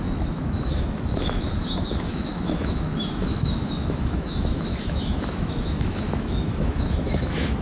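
A small songbird twittering in a long, rapid run of high chirping notes, over the low scuff of footsteps on a path.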